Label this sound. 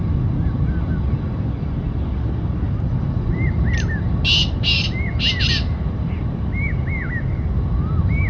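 francolin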